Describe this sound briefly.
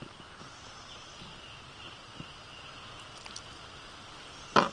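A few sharp clicks and knocks of a spoon and hands stuffing a raw whole chicken with fried rice.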